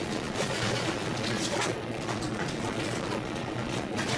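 Paper envelopes and plastic wrapping rustling and crinkling by hand as mail is unwrapped, in a string of short, irregular crinkles.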